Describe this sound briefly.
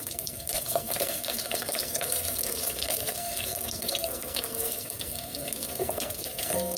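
Garlic cloves and mustard seeds sizzling in hot oil in a kadai, with a dense, irregular crackle and spitting throughout.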